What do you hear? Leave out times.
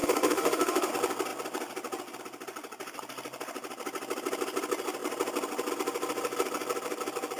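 Belly-dance accompaniment carried by fast, continuous percussion rolls, a rapid rattling beat.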